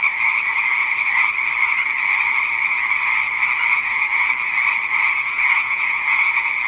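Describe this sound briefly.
A dense chorus of many frogs croaking at once, forming a continuous pulsing din with no breaks.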